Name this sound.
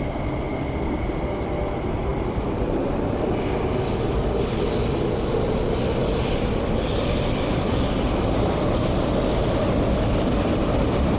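subway train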